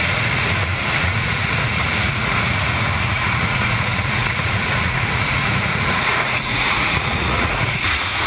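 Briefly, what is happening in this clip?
Loud, steady rush of freefall air buffeting the camera's microphone as the skydiver falls.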